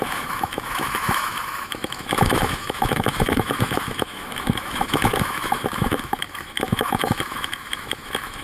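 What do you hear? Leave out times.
Snowboard riding over packed snow: the board's edges scraping and hissing.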